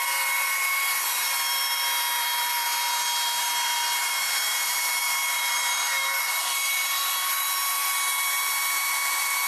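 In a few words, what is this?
hand planer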